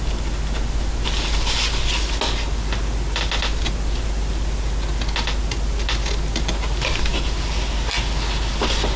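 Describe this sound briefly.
Carving knife cutting basswood by hand.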